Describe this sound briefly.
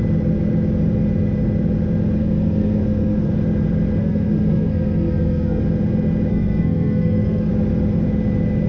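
Helicopter in flight heard from inside the cabin: a loud, steady low drone of rotor and engine, with a thin high whine above it.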